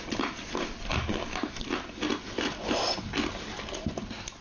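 Close eating sounds: slurping and chewing a spoonful of stringy, cheesy cream soup, an irregular run of mouth clicks and smacks.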